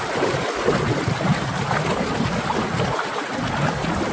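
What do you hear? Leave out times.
Shallow rocky stream running over rocks and small cascades, a steady wash of flowing water.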